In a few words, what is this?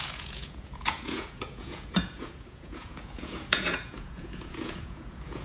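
toast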